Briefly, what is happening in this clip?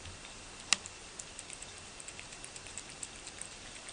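A cat licking a creamy treat off a plate: faint, quick wet clicks of the tongue, scattered irregularly.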